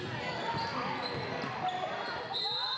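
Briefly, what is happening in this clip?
Basketball game on a hardwood gym court: a ball bouncing as it is dribbled, over a steady mix of players' and spectators' voices calling out, echoing in the large hall.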